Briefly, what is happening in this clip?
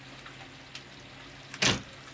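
Kitchen handling sounds: knocks and clinks of cookware and utensils over a steady low hum.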